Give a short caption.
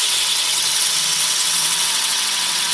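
HiKOKI WH36DC 36-volt cordless impact driver hammering a 100 mm, 14-gauge galvanized batten screw into timber: a loud, steady, rapid hammering with the motor running under load.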